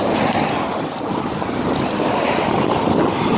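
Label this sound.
road traffic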